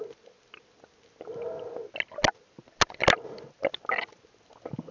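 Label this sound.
water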